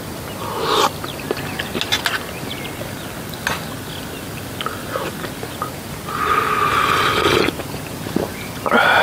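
Soup being eaten from a metal mug with a spoon: a few light clicks and taps of the spoon on the mug, then two longer sipping sounds near the end.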